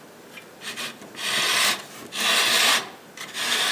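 Three rasping rubs of plastic being handled, each about half a second long: the clear plastic housing and frame of an electricity meter being turned in the hand.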